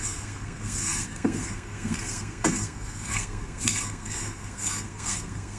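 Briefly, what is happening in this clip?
A wooden spatula stirring and scraping fine vermicelli around a non-stick kadai as it roasts in ghee, in many quick, uneven strokes against the pan.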